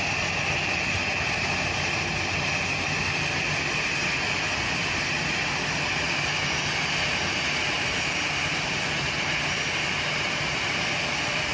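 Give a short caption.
Airbus A320-family airliner's twin jet engines running steadily at taxi power: a high whine over a low rumble.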